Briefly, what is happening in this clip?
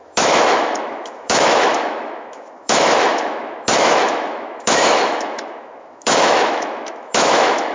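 Glock 19 Gen 4 9mm pistol being fired at a slow, steady pace.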